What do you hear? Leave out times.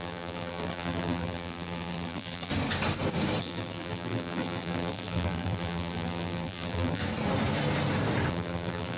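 Automatic disc-knife foam cutting machine running, slitting EPE foam sheet into strips.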